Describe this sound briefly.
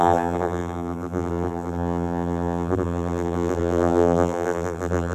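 A gasoline chainsaw idling and being blipped up in revs several times in short rising-and-falling bursts.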